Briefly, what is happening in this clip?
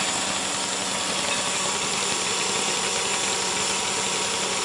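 Engine running steadily at constant speed.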